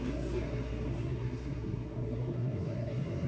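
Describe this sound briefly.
Commuter train heard from inside the car while running along the line.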